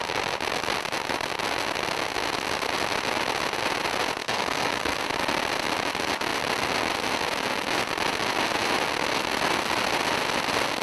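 A 13-inch gold crackling volcano, a ground fountain firework, spraying sparks with a steady, loud hiss and a dense, continuous crackle of many small pops from its crackling stars.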